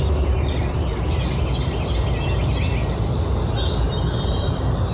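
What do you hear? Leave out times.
Backyard songbirds chirping and singing, with several runs of quick downward-sweeping notes, over a steady low background rumble.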